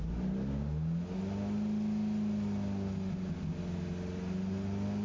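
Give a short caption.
Turbocharged Honda B16 four-cylinder in a Civic VTi running.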